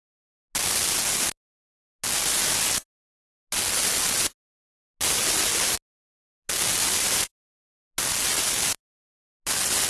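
Loud bursts of hissing static, each about three-quarters of a second long, switching on and off about every second and a half, with dead silence between them.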